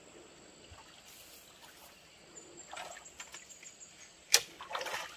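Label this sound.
water splash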